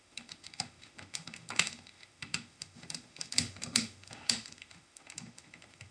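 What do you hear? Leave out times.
Hard plastic parts of a Takara Masterpiece MP-36 Megatron transforming figure clicking and clacking irregularly as they are turned and unfolded by hand, with a few sharper knocks.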